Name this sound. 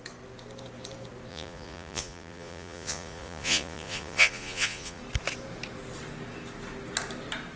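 handling noise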